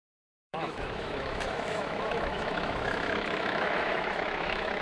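Steady rumble of a heavy vehicle's engine, cutting in abruptly a little under a second in after dead silence.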